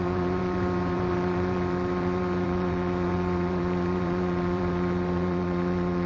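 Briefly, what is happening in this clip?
RC flying wing's motor and propeller heard from the onboard camera, running at a steady cruise setting as a loud, even drone with a constant pitch and many overtones. A noisy rush of airflow runs underneath.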